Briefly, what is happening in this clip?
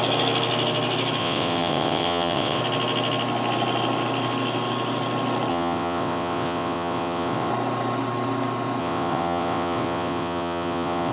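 Benchtop milling machine running steadily with its motor humming.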